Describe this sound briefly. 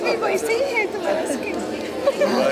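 Chatter of several people talking at once, their voices overlapping.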